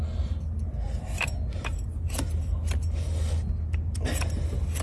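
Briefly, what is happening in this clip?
Large flat hoof-trimming blade paring a donkey's hoof horn: a series of sharp, crisp cuts at irregular intervals, over a steady low rumble.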